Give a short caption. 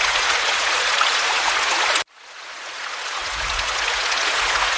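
Stream water splashing and rushing steadily over a small cascade.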